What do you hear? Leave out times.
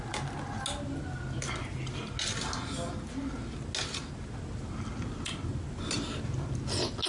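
Crab shells being cracked and picked apart and a spoon clinking against a metal bowl during eating: scattered sharp clicks and clinks.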